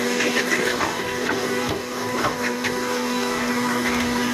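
Small electric mixer-grinder running with a steady hum. Sharp knocks and clinks at the counter come about every half second through the first three seconds.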